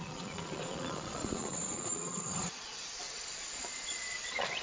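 A steady, high-pitched chorus of insects that shifts a little higher about two and a half seconds in, when a low hum under it stops. A few light footsteps near the end.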